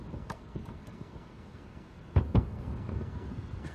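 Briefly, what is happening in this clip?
Aerial firework shells bursting.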